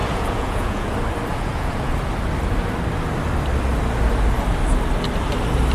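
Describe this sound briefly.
City traffic at a busy intersection.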